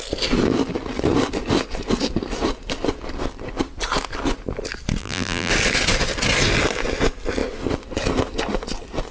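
Foam ice (frozen freezer frost) being bitten and chewed close to the mouth: a steady run of crisp, crackly crunches, densest about five and a half seconds in.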